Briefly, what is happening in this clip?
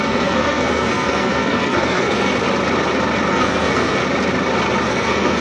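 Borewell drilling rig drilling, its drill rod turning in the borehole: a steady, dense mechanical noise at an even level.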